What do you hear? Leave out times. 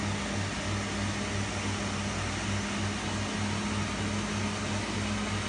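Barber-Greene asphalt paver's diesel engine running steadily at work, a constant low hum with a fast, even throb.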